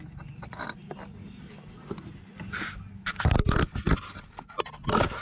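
Hands working in an engine bay: small clicks and taps as a coolant neck is fitted, then loud scraping rubs about three and a half seconds in and again near five seconds.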